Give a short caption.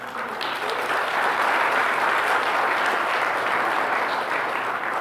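A congregation applauding.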